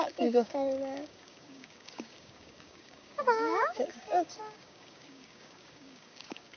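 A child's voice twice, short drawn-out calls, over a faint steady trickle of water.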